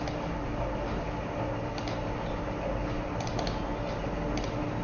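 A handful of separate computer keyboard keystrokes and mouse clicks, spaced about a second apart, over a low steady background hum.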